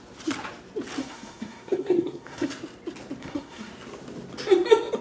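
A woman laughing to herself in short, breathy chuckles, a few a second, with a louder laugh near the end.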